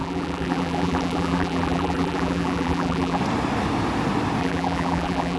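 Steady noise of a river's flowing water.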